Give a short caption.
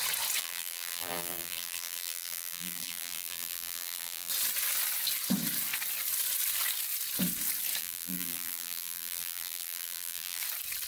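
An egg frying in hot oil in a carbon steel wok: a loud, dense sizzle and crackle that starts the moment the egg goes in and slowly eases off.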